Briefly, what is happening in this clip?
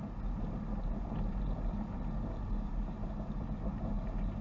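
A car's engine and road noise heard from inside the cabin while driving, a steady low drone, with a few faint clicks.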